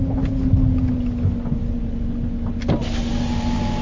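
A vehicle's engine idles with a steady low hum. Near the end there is a click, then the whine of the electric window motor lowering the rain-spotted side window, and the hiss from outside grows louder as the glass opens.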